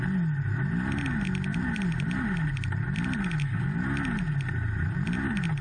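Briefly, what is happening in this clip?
Turbocharged Yamaha snowmobile engine being revved up and down over and over.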